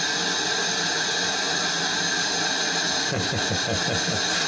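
Propane-oxygen glassworking torch flame hissing steadily while glass is heated in it. About three seconds in, a quick run of about six short sounds.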